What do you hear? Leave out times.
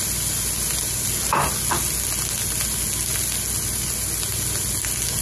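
Sliced onions sizzling as they fry in a hot nonstick pan with a little spray olive oil.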